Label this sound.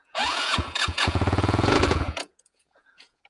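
motorcycle starter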